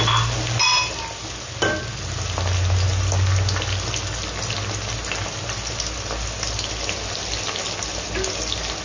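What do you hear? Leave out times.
Sliced onions, garlic, dried red chillies and curry leaves sizzling in hot oil in an aluminium kadai.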